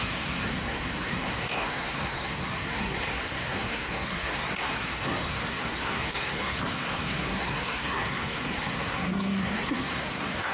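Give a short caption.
Horizontal flow-wrap packing machine running as it wraps cookies in film.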